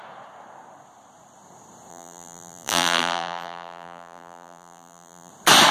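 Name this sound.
rifle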